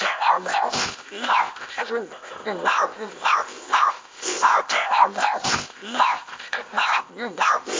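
Dog barking repeatedly in a fast, steady string, about two to three barks a second, alarm-barking at a cobra reared up in front of it.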